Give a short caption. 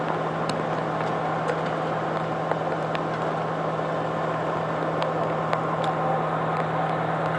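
Idling fire engine giving a constant low hum over a steady rushing background, with a few faint clicks.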